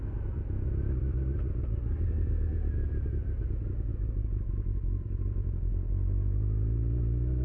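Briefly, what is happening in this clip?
Honda CBR600 motorcycle's inline-four engine heard from inside the rider's helmet, over wind and road rush.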